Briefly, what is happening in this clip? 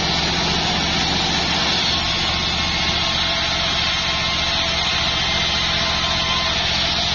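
Band sawmill running with a steady drone as its blade saws through a joar wood log.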